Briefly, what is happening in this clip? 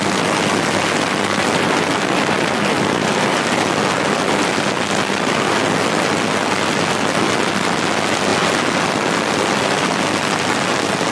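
Ultrasonic cleaning tank running with a detergent bath: a steady, loud hiss from the ultrasound cavitating the solution, unchanging throughout.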